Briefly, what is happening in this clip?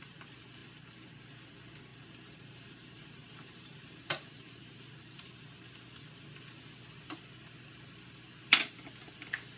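Chopped lion's mane mushroom sautéing in a skillet with a steady sizzle.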